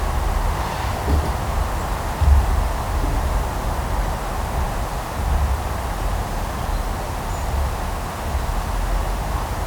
Creaking tree 1 internal and external, Vogelsang, Zehdenick, Germany - Creaking tree 1 internal and external sounds mixed
There is also a lovely deep bass from wind blowing through the upper branches and leaves even when it is not creaking.
The contact mics are simple self made piezos, but using TritonAudio BigAmp Piezo pre-amplifiers, which are very effective. They reveal bass frequencies that previously I had no idea were there.
Brandenburg, Deutschland